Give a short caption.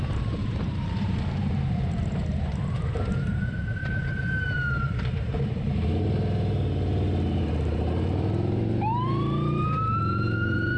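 Wailing emergency siren rising and falling slowly in pitch, over the steady running of a motorcycle engine.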